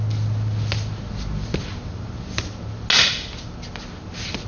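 Hands and forearms slapping and tapping against each other in a slow Wing Chun bil gee partner drill: a few light taps and one sharp, louder slap about three seconds in.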